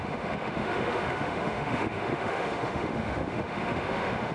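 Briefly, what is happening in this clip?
Passenger train running steadily at speed, heard at an open carriage window: a continuous rush of wheels on the rails and air streaming past.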